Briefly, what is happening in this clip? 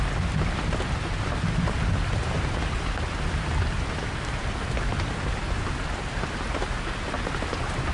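Heavy rain drumming steadily on a canvas tent.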